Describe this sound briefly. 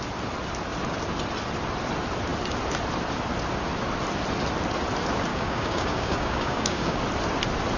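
Steady rain falling, an even hiss with scattered sharp drop ticks.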